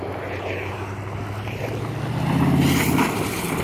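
Dodge Ram pickup's engine running as the truck drives over a dirt track, heard from outside. About two seconds in the engine pulls harder and gets louder, its pitch rising and then falling.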